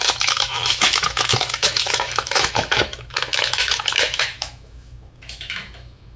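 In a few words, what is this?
plastic packaging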